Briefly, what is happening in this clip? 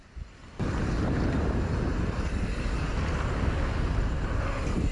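Wind rushing over a helmet-mounted camera microphone, with mountain-bike tyres rolling fast on a hard-packed dirt jump trail.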